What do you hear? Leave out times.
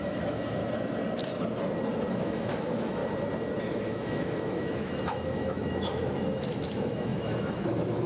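Historic electric tram running on street rails toward and past.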